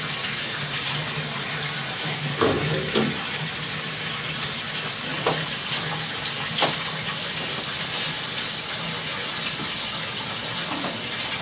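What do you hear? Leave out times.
Steady rush of water pumped through hoses by a flush cart, flushing a geothermal heat pump's ground loop, with a low hum underneath.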